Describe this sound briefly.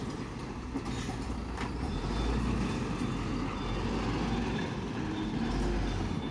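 Diesel engine of a MAN TGM 26.340 recycling truck running at low speed as it creeps along.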